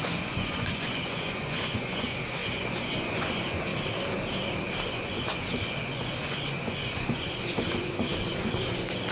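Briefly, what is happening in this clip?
Night chorus of crickets and other insects, a high steady trill with one fast, evenly pulsing chirp, with scattered footsteps and rustles on a dirt path.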